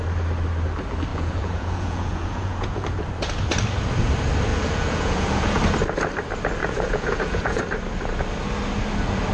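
Ford shuttle bus riding along: a steady low engine hum whose pitch rises about halfway through as the bus speeds up, with sharp rattles and knocks from the body.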